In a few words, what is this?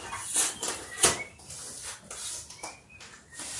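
sailcloth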